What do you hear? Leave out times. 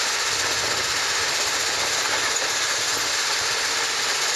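Loram shoulder ballast cleaner working on the track: a steady mechanical hissing, rushing noise from the machine as it digs out and screens ballast.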